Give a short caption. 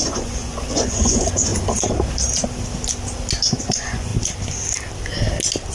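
Children biting and chewing fried andrasay, sweet fried dough cakes: faint, irregular little clicks and mouth sounds of eating.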